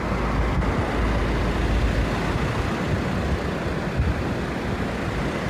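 Road traffic going by: a steady rush of tyres and engines, with a deeper rumble in the first half.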